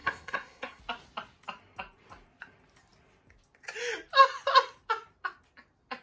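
A man laughing hard: a run of short rhythmic laugh pulses that fades out, then a breathy gasp and a louder burst of laughter about three and a half seconds in, trailing off in short pulses.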